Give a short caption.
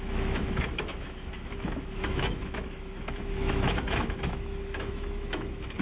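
McNeilus front-loader garbage truck with a Curotto Can: a steady whine with repeated clanks and knocks as the can's arm handles a poly cart.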